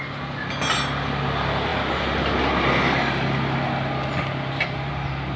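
A passing vehicle's engine, swelling to a peak about three seconds in and then fading, with a couple of light metal clinks from hand tools at a motorcycle wheel.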